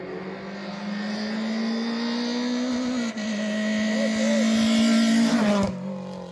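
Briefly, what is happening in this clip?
Hill-climb race car engine at high revs, its note climbing and growing louder as the car comes up the hill.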